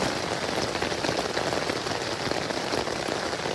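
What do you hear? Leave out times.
Rain falling steadily on a DD Hammocks Ultralight tarp overhead.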